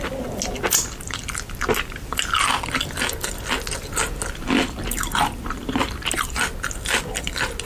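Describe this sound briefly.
Close-miked chewing of a mouthful of crispy fried chicken, the breading crunching in irregular sharp crackles.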